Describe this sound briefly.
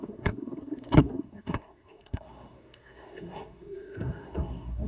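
Close handling noise of wire, tubing and a plastic cooler housing.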